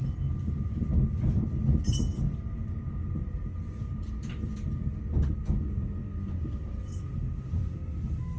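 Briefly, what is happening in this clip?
On-board sound of a Northern Class 331 (CAF Civity) electric multiple unit slowing into a station: a steady rumble of wheels on rail.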